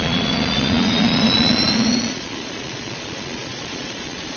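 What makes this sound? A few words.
jet engine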